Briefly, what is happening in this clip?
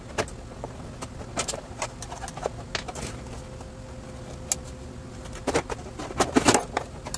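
Plastic parts and covers of a partly disassembled laser printer being handled.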